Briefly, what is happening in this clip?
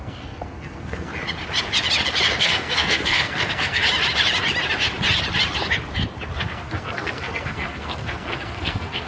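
A crowd of mallards and small gulls squabbling over thrown food on a river: ducks quacking and gulls calling.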